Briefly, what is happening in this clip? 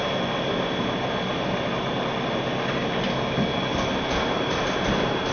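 JNR Class D51 steam locomotive D51 498 hissing steadily with steam.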